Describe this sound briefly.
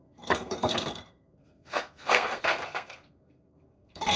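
Ice cubes cracked loose from a plastic ice cube tray and clattering into a drinking glass, in several separate bursts.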